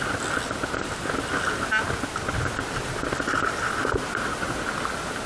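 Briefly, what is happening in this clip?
Scattered light taps and knocks of fishing tackle being handled at the side of a boat.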